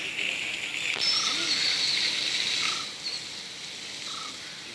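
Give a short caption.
Water from a garden hose hissing in spells as it is sprayed onto an elephant.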